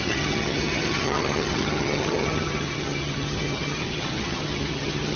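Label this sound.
circular saw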